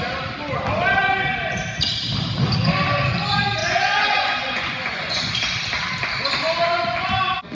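Live sound of a basketball game on a hardwood gym floor: the ball bouncing and players' and spectators' voices calling out, echoing in the hall. The sound changes abruptly about two seconds in and again near the end, where game clips are cut together.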